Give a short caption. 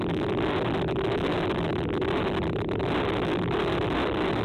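Dirt short-track racing motorcycles running hard around the track: a loud, steady engine drone that wavers a little in pitch and never lets up.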